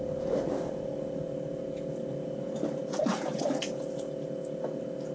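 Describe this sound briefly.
Steady electrical hum.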